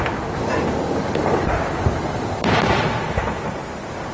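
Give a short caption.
Aerial fireworks going off.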